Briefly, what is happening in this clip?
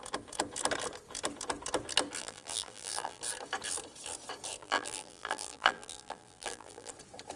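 Hand ratchet clicking rapidly as a socket backs out a short, rusty wheel-cylinder mounting bolt on a drum-brake backing plate.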